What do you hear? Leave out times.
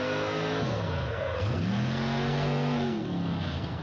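A modified racing pickup truck's engine revving hard over a steady low rumble.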